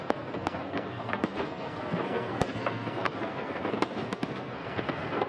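Fireworks display: many sharp bangs and crackles in quick, irregular succession over a continuous rumbling wash, with one louder report about two and a half seconds in.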